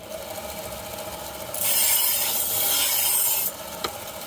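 Belt grinder switched on just after the start, its motor running with a steady hum, then a steel knife blade pressed to the moving abrasive belt: a loud rasping hiss for about two seconds, a short break with a click, and grinding again at the very end.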